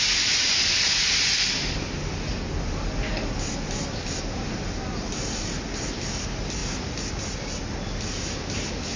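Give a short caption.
Airbrush spraying.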